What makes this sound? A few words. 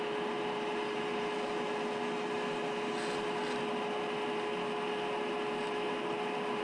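machine hum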